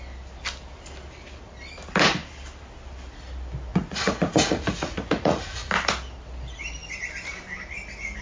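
Paper cards and a stamp being handled on a craft mat. There is one sharp knock about two seconds in, then a run of quick taps and paper rustles, and a faint wavering high chirping near the end.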